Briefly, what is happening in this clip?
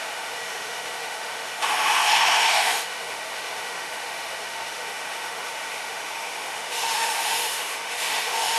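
Belt grinder running with a steady hum while steel is pressed against the coarse belt in about four grinding passes.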